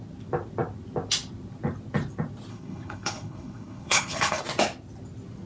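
Clear acrylic stamping block with a mounted stamp being pressed onto cardstock, lifted and set down on a paper-crafting mat: a string of light taps and clicks, with a cluster of sharper knocks a little after three and a half seconds in.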